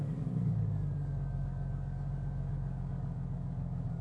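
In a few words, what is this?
car exhaust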